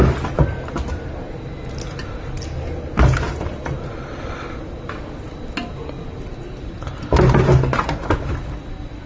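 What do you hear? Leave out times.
Metal spoon knocking and scraping against a steel cooking pot while rice is scooped out.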